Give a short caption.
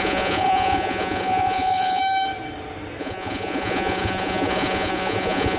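Indian Railways locomotive sounding its horn as it approaches.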